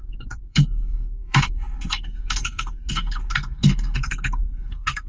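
Typing on a computer keyboard: irregular clicks of keystrokes, a few of them heavier presses, over a faint steady hum.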